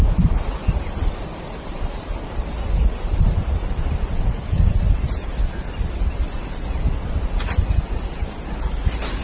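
Steady high-pitched insect trill, unbroken throughout, with a low thump at the very start and soft low rumbles and a few faint clicks over it.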